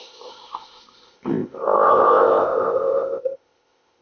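A woman breathing deeply: a faint airy inhale at the start, then a longer, louder breath out of about a second and a half, starting around two seconds in.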